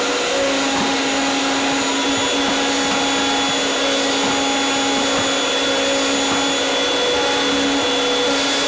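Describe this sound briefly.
Canister vacuum cleaner running steadily and loudly on carpet, its motor giving a constant hum with a high whine.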